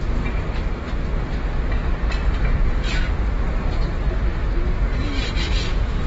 Xinjiangwancheng station, Shanghai - In the subway station entrance
In the subway station entrance, Traffic Sound, Beat sound construction site, Binaural recording, Zoom H6+ Soundman OKM II